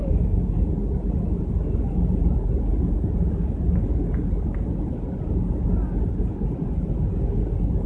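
Low, gusting rumble of wind buffeting the microphone on the open top deck of a cruise ship under way.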